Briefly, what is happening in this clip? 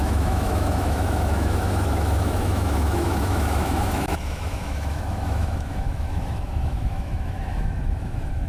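Kubota combine harvester running steadily while cutting and threshing wheat.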